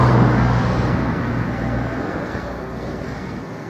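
A motor vehicle running with a steady low hum, fading gradually as it moves away; the hum is gone by about halfway through.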